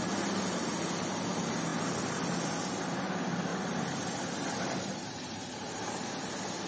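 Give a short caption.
Electric motor-driven rug-scrubbing machine running over a soaked, soapy carpet while a jet of water sprays across it: a steady mechanical noise mixed with rushing water.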